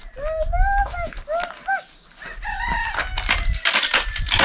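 Chickens calling, a run of short rising-and-falling calls through the first half. Near the end comes a louder clatter of wooden poles being shifted on the ground.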